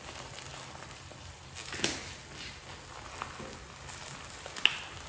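Eggs frying on a Blackstone flat-top griddle: faint steady sizzling, with a few light clicks, the clearest about two seconds in and near the end.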